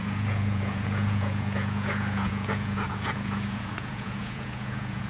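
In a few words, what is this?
dog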